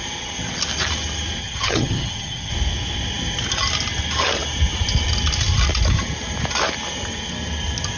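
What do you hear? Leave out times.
Gloved hands working gritty potting soil around succulents in a ceramic pot: scattered soft rustles and small clicks.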